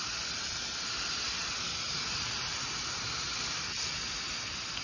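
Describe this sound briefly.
Steady hiss of a garden-hose spray nozzle on its mist setting, a fine water spray hitting a car's side window glass.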